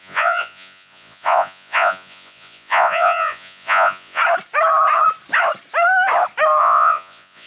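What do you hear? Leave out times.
Beagles baying while running a track in brace.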